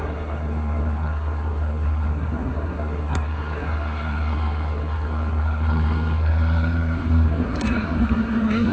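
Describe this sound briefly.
Metrolink diesel locomotive approaching with a low engine rumble that grows steadily louder.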